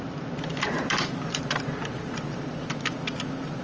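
Small clicks and taps of a transforming toy figure's plastic parts being handled and pushed into place, with a quick pair of sharper clicks about a second in.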